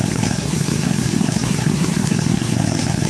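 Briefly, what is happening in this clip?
Motorcycle engine starting through aftermarket BEF Futura slip-on exhaust cans.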